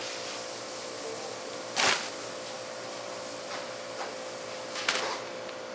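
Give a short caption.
Scattered knocks and clatter of knives and tools being handled on a fish-cutting table, over a steady hum.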